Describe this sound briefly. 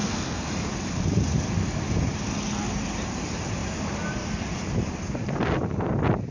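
Twin Caterpillar 16-cylinder turbocharged diesels of a Damen ASD 2411 harbour tug running as the tug manoeuvres close by, with a steady low hum, under wind noise on the microphone.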